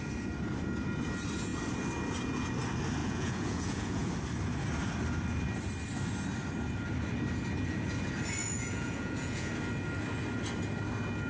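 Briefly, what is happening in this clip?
Double-stack intermodal freight train's well cars rolling steadily through a grade crossing, a continuous heavy rumble of steel wheels on rail with a few steady high tones over it. The crossing signal's bell rings throughout the activation.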